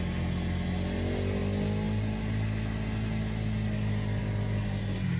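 Yamaha snowmobile engine running as the sled rides along, its pitch climbing about one and a half seconds in as the throttle opens, holding steady, then easing off slightly near the end.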